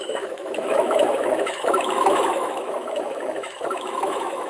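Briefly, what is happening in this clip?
Water sloshing close to the microphone at the surface.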